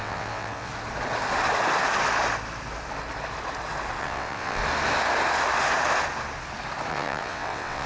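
Small waves washing up on a sandy lakeshore, the surf noise swelling and fading twice, about three and a half seconds apart.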